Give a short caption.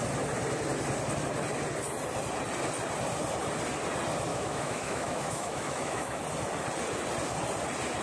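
WDP4D diesel locomotive sounding its horn in three long blasts and a short toot as it approaches, its engine drone building.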